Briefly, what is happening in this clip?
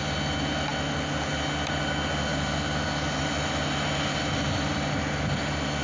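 EMD GP40 diesel-electric locomotives idling, their 16-cylinder turbocharged EMD 645 engines giving a steady low drone.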